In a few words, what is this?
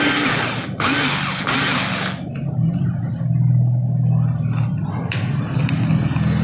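cordless screwdriver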